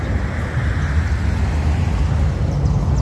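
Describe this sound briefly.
Road traffic: a motor vehicle passing close by, its engine rumble and tyre noise swelling.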